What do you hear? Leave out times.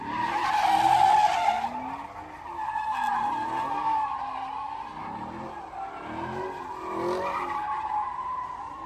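Cars doing donuts: engines revved up and down over and over while the spinning rear tires screech steadily, with louder surges as the cars whip around.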